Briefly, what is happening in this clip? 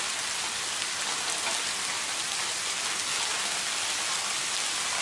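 Steady rainfall: an even, unbroken hiss of rain, with a few faint drop ticks now and then.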